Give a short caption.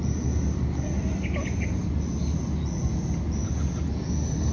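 Outdoor ambience.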